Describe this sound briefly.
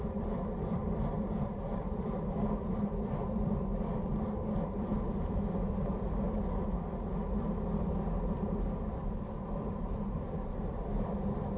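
Wind buffeting the microphone and tyre noise from a road bike descending fast on pavement, a steady loud rush with a low hum. Several short, sharp clicks are scattered through.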